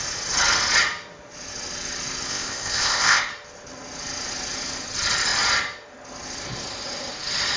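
Gouge cutting into a spinning Bradford pear bowl blank on a wood lathe, shaping the tenon on its base. The hiss of shavings swells four times, about every two and a half seconds, as the tool makes repeated passes.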